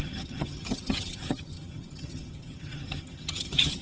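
A fishing reel cranking in line, with irregular mechanical clicks and rattles of tackle. A louder cluster of clicks comes near the end.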